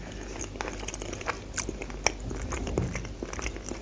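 A person chewing a mouthful of baked mussels close to the microphone: a scatter of small mouth clicks and smacks, several a second.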